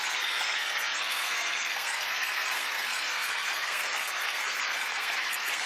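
Large theatre audience applauding, a steady even clapping that holds throughout.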